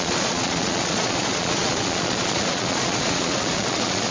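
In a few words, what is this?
river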